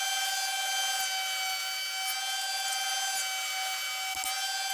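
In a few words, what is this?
thickness planer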